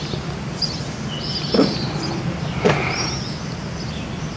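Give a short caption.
Outdoor rural ambience.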